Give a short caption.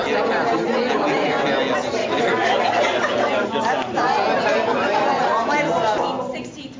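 Chatter.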